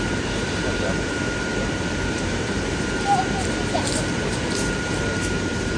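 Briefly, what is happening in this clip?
Steady drone of the airblown inflatables' electric blower fans running, with a thin steady whine over it. Faint voices break in briefly a couple of times.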